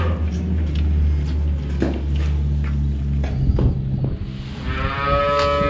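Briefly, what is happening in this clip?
Cattle mooing.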